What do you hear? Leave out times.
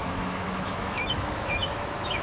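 Outdoor ambience by the water: a few short bird chirps.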